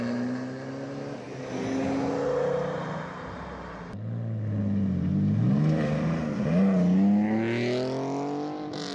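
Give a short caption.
Modified cars accelerating away one after another, engines revving hard and climbing in pitch through the gears, several at once at times, with tyre squeal now and then.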